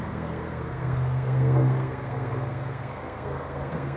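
Avro Lancaster's four Rolls-Royce Merlin V12 engines droning steadily in flight, swelling louder about a second or two in, then easing off.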